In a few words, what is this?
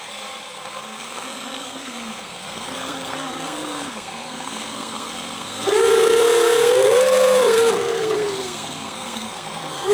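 drone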